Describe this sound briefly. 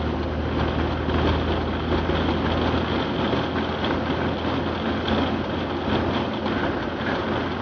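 Steady road noise inside a Toyota pickup's cab cruising on a concrete highway: tyre roar and engine hum, continuous and unchanging.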